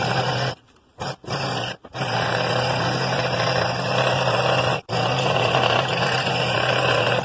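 Scroll saw running with its blade cutting around a maple bowl base at a bevel: a steady hum and buzz that cuts out abruptly a few times.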